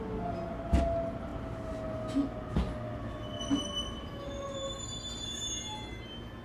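Toyo Denki GTO-thyristor VVVF inverter of a JR East E127-100 series electric train, heard from inside the motor car, whining in a slowly falling pitch as the train brakes and slows, then cutting out about five seconds in. Two sharp knocks come about one and three seconds in, and high squealing rises late on as the train comes to a stop.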